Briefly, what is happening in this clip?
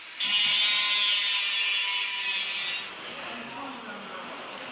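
Construction-site ambience with distant voices.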